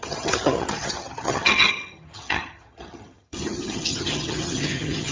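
Kitchen items being handled and set down on a stone countertop: a series of separate clicks and knocks, including a plastic clamshell of cherry tomatoes being put down. After a short break, a steady rushing noise follows.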